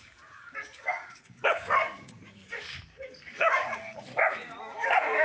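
Several street dogs barking in short, repeated barks that come thicker and louder near the end.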